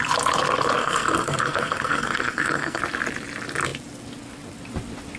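Hot water poured from a kettle into a ceramic mug, the pitch of the pour rising as the mug fills. It stops about four seconds in.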